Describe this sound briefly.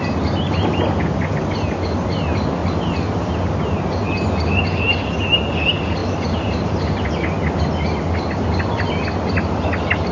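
Songbirds singing and calling over a steady low rumble.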